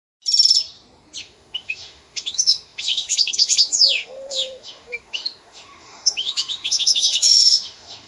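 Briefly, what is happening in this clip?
Small caged songbirds singing.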